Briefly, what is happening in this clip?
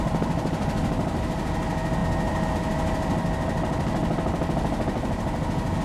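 Helicopter in steady cruise flight: a rapid rotor chop under a constant turbine and gearbox whine, holding an even level throughout.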